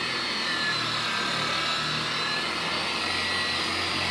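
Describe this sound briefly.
Corded electric buffer with a wool pad running steadily against a fiberglass boat hull, its motor whine dipping and rising as it is pressed and moved, while it works compound into heavily oxidized gelcoat.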